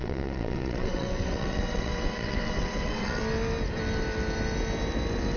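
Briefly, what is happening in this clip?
Kawasaki ZX-10R inline-four sport bike engine at speed on track, heard at the exhaust.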